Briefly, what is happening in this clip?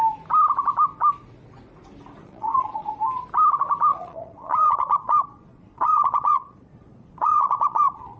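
Local Javanese zebra dove (perkutut lokal) cooing.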